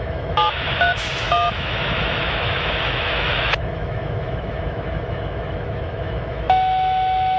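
Freight train's boxcars rolling across a steel trestle, a steady low rumble. Over it a radio gives a quick string of touch-tone beeps about half a second in, then a burst of static hiss that cuts off with a click, and a long steady beep near the end.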